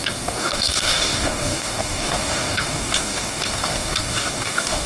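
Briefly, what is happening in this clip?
Close crunching and chewing as a person bites into and eats crisp cooked insects: many sharp, irregular crunches with short bursts of chewing between them.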